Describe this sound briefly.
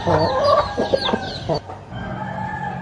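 Chickens: a rooster crowing.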